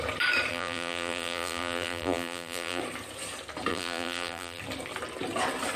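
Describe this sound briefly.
Wooden spoon stirring thick chicken curry gravy in a pressure cooker pot, scraping irregularly against the pot.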